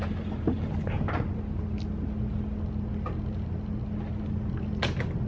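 Steady low electrical hum, with a few sharp clicks and knocks near the end as the solar panel and its cord are handled.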